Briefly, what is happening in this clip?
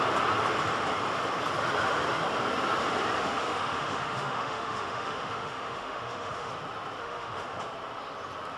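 Articulated street tram rolling past close by on grooved street rails.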